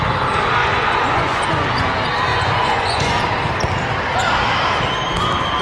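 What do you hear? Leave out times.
Volleyballs being hit and bouncing, sharp thuds repeated throughout, over a steady din of many overlapping voices echoing in a large hall.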